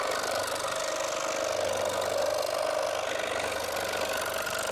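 Einhell TC-SS 405 E electric scroll saw running, its reciprocating blade sawing through a wooden board with a steady, loud buzzing rattle that cuts off suddenly at the end.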